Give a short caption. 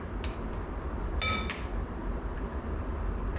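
Metal spoon scraping tomato paste out of a small tin.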